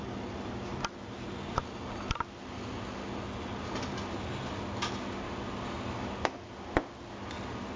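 Steady low hum and hiss of room tone and camera noise, broken by about six short sharp clicks, typical of a handheld camera being handled and adjusted.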